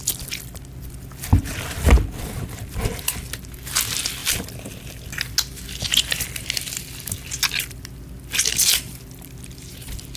Blood Gush and Squelch
Sounds of blood/flesh being squeezed, gushing and squelching. Created by squeezing watermelon innards.